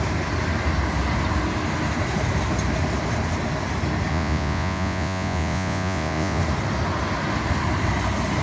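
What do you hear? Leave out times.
Freight train tank cars rolling steadily past, steel wheels running on the rails.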